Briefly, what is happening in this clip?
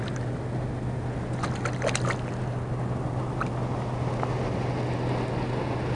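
Hooked perch splashing at the water's surface as it is reeled in.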